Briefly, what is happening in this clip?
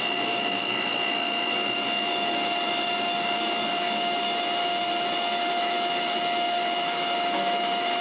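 EZ Boardwalk Jr. band sawmill running steadily: the engine's hum with a steady high whine.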